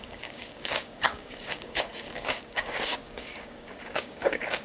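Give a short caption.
A person eating close to the microphone.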